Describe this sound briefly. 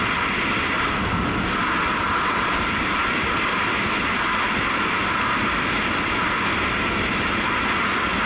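Steady wind rush over a helmet-mounted camera and road noise at riding speed on a Honda CRF250L, whose single-cylinder engine runs underneath.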